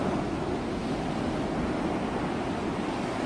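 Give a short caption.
Ocean surf washing steadily, with wind blowing on the microphone.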